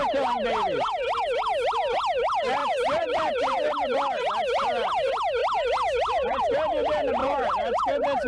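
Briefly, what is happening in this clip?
A handheld megaphone's built-in siren sounding at close range, aimed at the microphone.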